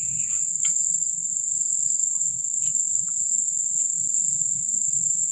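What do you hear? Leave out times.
Steady high-pitched insect trill, unbroken throughout.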